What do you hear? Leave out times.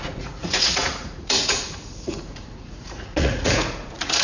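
Workbench handling sounds from a steel tape measure being worked along 2x6 lumber: a string of about eight short, irregular knocks and scrapes.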